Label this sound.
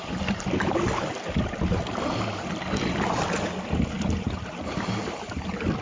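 paddle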